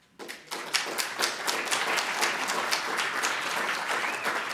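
Audience applauding, the clapping breaking out about half a second in and then holding steady.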